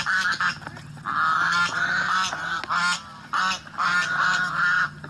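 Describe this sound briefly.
Domestic ducks feeding together at a trough: repeated loud honking quacks over fast clicking and dabbling of bills in the feed.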